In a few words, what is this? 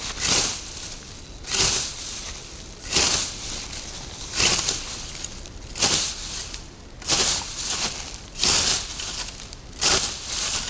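scythe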